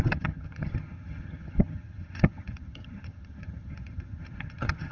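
Car passenger door unlatching and swinging open, then a series of knocks, clicks and clothing rustle as someone climbs out, over the low rumble of the car.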